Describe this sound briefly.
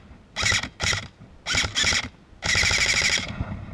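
Lancer Tactical M4 airsoft electric gun firing on full auto in about ten short bursts of rapid BB shots.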